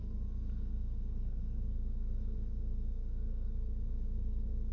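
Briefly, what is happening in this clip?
A car's engine and cabin noise heard from inside the car.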